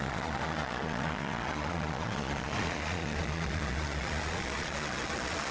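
Steady outdoor background noise: a low, uneven rumble under a broad hiss.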